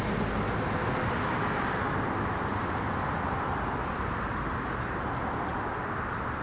Downtown Commercial, Calgary, AB, Canada - street noise